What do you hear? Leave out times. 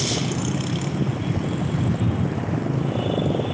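Steady low rumble of road traffic.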